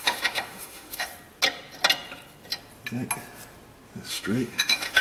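Steel combination wrench clicking and clinking against a bolt on the transmission bellhousing: a handful of separate sharp metallic ticks, irregularly spaced. Two brief low murmurs from a voice come about three and four and a half seconds in.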